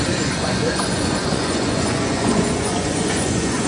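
Indistinct background voices of people over a steady outdoor hiss, with no clear call from the animal in view.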